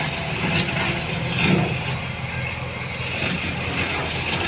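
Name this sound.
backhoe loader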